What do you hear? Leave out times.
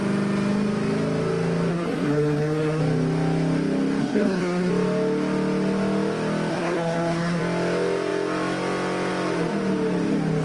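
Chevy 383 small-block V8 with Holley Sniper fuel injection running on an engine dyno.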